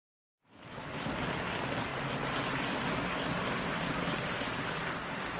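Model passenger train running along the layout's track: a steady rolling noise of wheels on rails and motor that fades in about half a second in and eases slightly near the end as the train moves away.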